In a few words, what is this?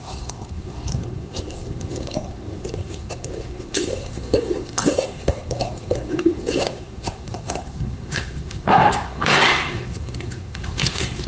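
slime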